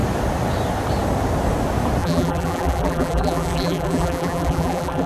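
Steady wash of ocean surf, with several short, high bird chirps scattered over it.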